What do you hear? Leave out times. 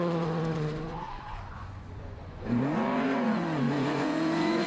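Rally cars driven flat out on a loose dirt stage, passing one after another in short clips. Their engines rev up and drop back through gear changes, and the tyres slide in the dirt.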